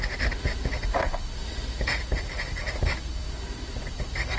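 Pencil scratching on paper as words are handwritten, in short, irregular strokes.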